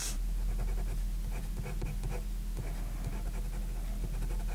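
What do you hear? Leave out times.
Watercolour pencil leads, a Staedtler Karat and later a Faber-Castell Art Grip Aquarelle, scratching across watercolour paper in many short shading and hatching strokes, over a steady low hum.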